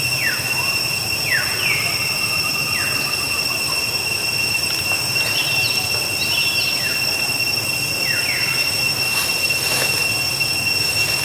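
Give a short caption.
Insects droning steadily on several high pitches.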